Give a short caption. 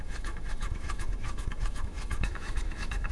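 Hand screwdriver driving a wood screw through a metal keyhole hanger into a black walnut sculpture. It gives a quick run of clicks and squeaks as the screw turns into the wood.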